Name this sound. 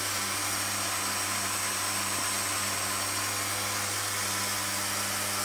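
model motor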